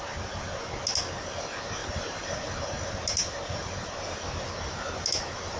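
Computer mouse clicked three times, about two seconds apart, each click a quick pair of ticks from the button going down and up, over faint room hiss.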